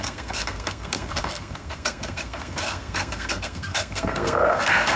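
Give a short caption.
Paper vacuum dust bag being handled and pushed into the plastic bag housing of a vintage upright vacuum cleaner: faint rustling and irregular small clicks.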